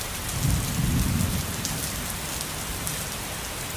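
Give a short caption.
Steady rainstorm: a constant hiss of rain falling on surfaces, with scattered sharp ticks.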